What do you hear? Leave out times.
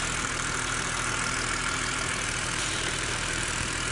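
BMW N52 three-litre straight-six engine idling steadily, heard close up in the engine bay.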